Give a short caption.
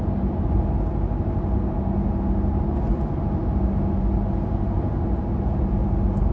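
Car driving at highway speed.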